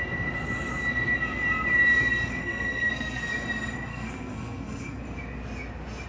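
Metra bilevel commuter cars rolling along the platform at a station, their wheels giving a steady high squeal that fades out about halfway. A rhythmic clicking of the wheels follows, coming a little faster as it goes.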